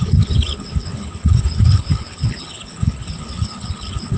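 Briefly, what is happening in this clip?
Insects in the grass trilling steadily and high.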